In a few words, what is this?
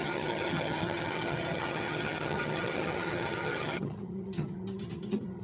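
blow dryer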